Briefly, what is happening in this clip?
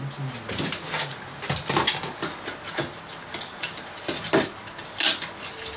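Irregular clicks, taps and light rattles of plastic and metal laptop parts as a Dell Inspiron 1545's motherboard is worked loose and lifted out of its chassis.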